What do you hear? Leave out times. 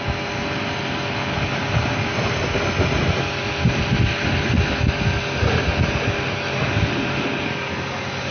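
A motor-driven pressure sprayer's pump running steadily, with the hiss of spray from the wand.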